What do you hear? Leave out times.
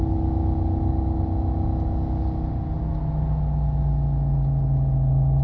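Simulated sports-car engine and exhaust sound from a phone app that follows the real car's engine speed over OBD2: steady part-throttle running.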